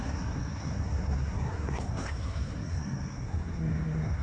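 Lakeside outdoor ambience: a steady low rumble under a thin, steady high-pitched drone, with one sharp click about two seconds in and a brief voice near the end.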